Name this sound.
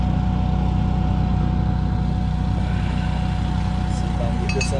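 engine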